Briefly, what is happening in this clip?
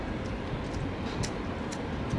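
Distant jet airliner engines heard as a steady low rumble, with scattered sharp high ticks over it.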